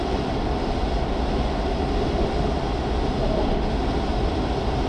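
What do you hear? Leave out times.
Steady rush of air over the canopy of a Grob 103 glider's cockpit in flight, a continuous even noise with most of its weight low down.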